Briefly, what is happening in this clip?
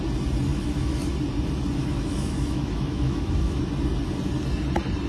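Steady low rumble of the OceanGate Titan submersible's onboard machinery, heard inside its cabin.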